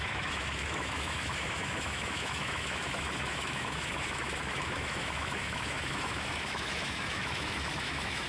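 Dense, unbroken hail hitting the body of a Toyota pickup truck, heard loud from inside the cab, over the steady low hum of the truck's idling engine.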